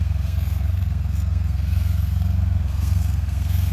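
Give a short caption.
A 2016 Can-Am Spyder F3-T's three-cylinder engine idling steadily, with dry fallen leaves crunching and rustling underfoot.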